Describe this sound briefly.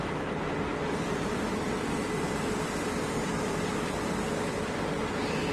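WP class 4-6-2 steam locomotive working a train, a steady heavy rush of noise with three long spells of loud steam hiss.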